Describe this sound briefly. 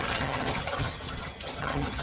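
Brown paper takeaway bag rustling and crinkling in irregular bursts as it is opened and handled.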